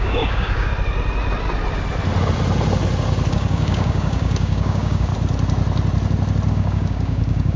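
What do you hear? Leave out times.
Adventure motorcycle engine running under throttle as the bike splashes across a shallow river crossing, with water spraying off the wheels.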